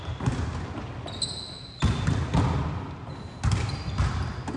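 Volleyballs being struck by players' forearms and hands and bouncing on a wooden gym floor in a dig-and-set drill: about seven sharp hits, roughly one a second, each echoing in the hall, with a few short high squeaks between them.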